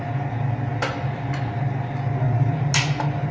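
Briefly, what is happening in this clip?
Sharp plastic clicks and knocks, about five at irregular moments, as the round bottom cover of an Ariston electric water heater is handled and fitted with a screwdriver, over a steady low hum.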